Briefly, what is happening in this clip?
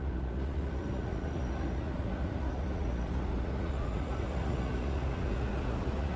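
Steady low rumble of street traffic, with a city bus engine running alongside, under a faint steady whine.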